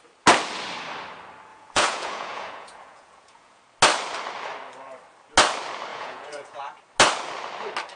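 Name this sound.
handgun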